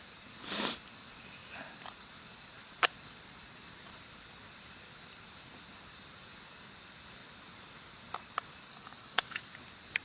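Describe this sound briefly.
Crickets chirping in a steady, fast high trill.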